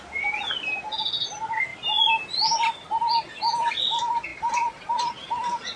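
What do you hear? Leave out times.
Several aviary birds calling.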